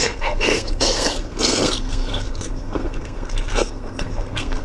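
Close-miked biting and tearing into an oily braised chicken piece, with wet tearing sounds for about the first two seconds. After that comes closed-mouth chewing with scattered small wet clicks.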